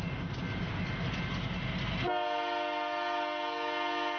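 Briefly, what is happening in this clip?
Union Pacific freight diesel locomotive's multi-note air horn sounding for a grade crossing.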